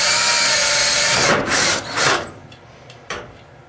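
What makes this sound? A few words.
cordless drill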